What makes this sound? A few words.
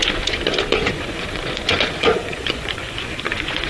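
bicycle tyres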